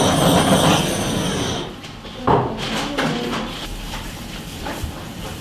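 Handheld kitchen blowtorch running with a steady hiss as it sears the fish topping of a sushi roll, shutting off about one and a half seconds in. Just under a second later comes a single sharp knock, the loudest sound, followed by faint handling sounds.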